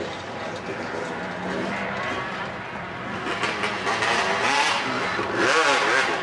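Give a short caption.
Dirt bike engine running and revving, its pitch rising and falling as the bike rides along a dirt trail, with some louder noisy stretches.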